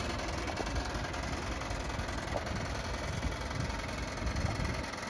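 Scania P124 400 truck's DSC12 straight-six diesel engine idling steadily.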